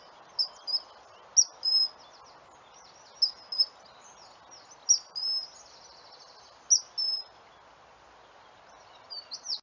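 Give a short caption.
Common kingfisher calling.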